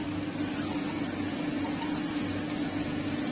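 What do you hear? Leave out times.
Wood-processing machinery running.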